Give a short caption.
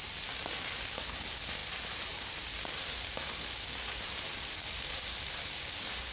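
Arrosticini, small meat skewers, sizzling on a grill.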